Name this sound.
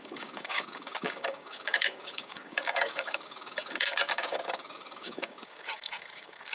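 wrench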